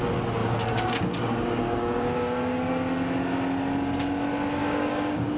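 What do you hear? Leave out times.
BMW Z3 2.8 Coupé's straight-six engine running hard, heard from inside the cabin, its note dipping and climbing again several times as the car accelerates, lifts and brakes for corners.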